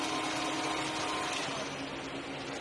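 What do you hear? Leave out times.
A small electric motor running with a steady hum.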